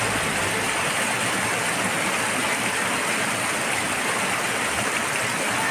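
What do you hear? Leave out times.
Heavy rain pouring and floodwater rushing along a flooded street: a steady, even rush of water.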